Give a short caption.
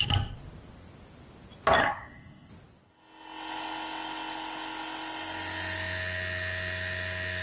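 Small metal clicks and light taps from handling and working the rusty parts of an old brass Zippo lighter.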